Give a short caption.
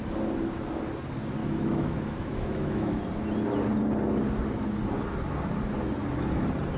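Engine noise from passing motor vehicles, rising and falling in several swells over a steady background hum.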